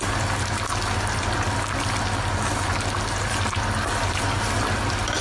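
Spinach ribbon pasta simmering in a pot, a steady bubbling hiss, with a few light knocks of a wooden spoon as it is stirred.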